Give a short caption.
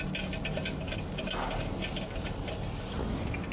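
Scattered small metallic clicks and ticks of main bearing cap bolts being started by hand into an engine block and threaded in, with light handling of the parts.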